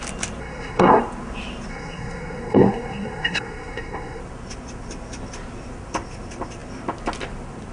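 Glass condiment shaker set down hard on a table twice, two sharp knocks with a short ring about a second apart near the start, followed by a run of faint light ticks and taps as shakers are handled and shaken.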